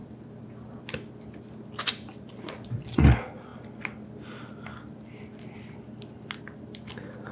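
A person chewing food close to the microphone: soft mouth sounds with scattered sharp clicks, the loudest about two seconds in, and a short, louder rustle with a low thump just after three seconds.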